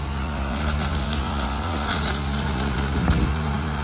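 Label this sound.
engine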